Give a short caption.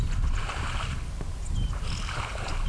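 A hippopotamus wading into a waterhole.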